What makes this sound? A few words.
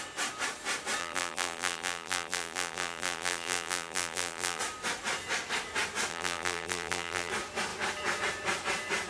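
steam locomotive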